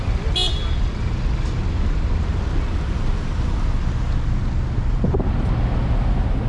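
Street traffic with a steady low rumble, and a short high beep about half a second in, like a quick horn toot.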